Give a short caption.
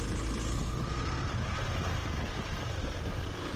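Hero XPulse 200's single-cylinder engine running under a rider on a rough dirt trail, its level rising and falling with the throttle.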